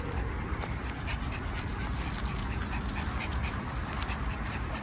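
A small leashed dog trotting and sniffing through fallen leaves: light rustling with faint irregular ticks, over a steady low rumble on the microphone.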